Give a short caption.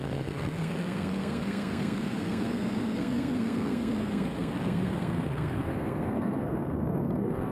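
Loud, steady wind rushing over a hang glider's wing-mounted camera in flight, with a low drone that slowly rises and falls in pitch several times.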